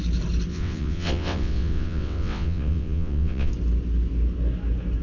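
Hissing spurts of a hand pump sprayer misting liquid cleaner onto a boat hull, mostly in the first couple of seconds, over a steady low rumble and hum.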